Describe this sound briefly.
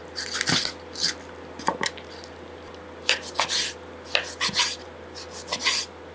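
Knife cutting a raw duck on a wooden cutting board: irregular short crunching and slicing sounds through skin and meat, with the blade now and then knocking the board.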